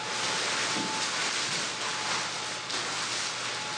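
Blower fan of an inflatable T-Rex costume running with a steady whoosh and a faint thin whine, while the costume's thin nylon fabric rustles as it is pulled on.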